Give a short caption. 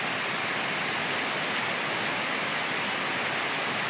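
Heavy typhoon rain pouring steadily onto concrete, puddles and the road, a dense, even hiss with no let-up.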